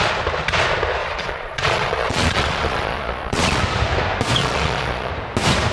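150 mm aerial firework shells launching and bursting: a string of heavy bangs roughly a second apart, each trailing off in a long rolling rumble.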